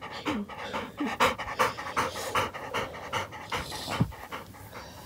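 A dog panting quickly right at the microphone, several breaths a second. The panting stops about three and a half seconds in.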